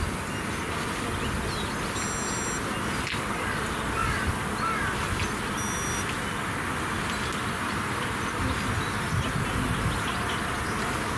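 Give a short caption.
Outdoor ambience: small birds chirping in short calls over a steady faint background noise, with a few sharp clicks.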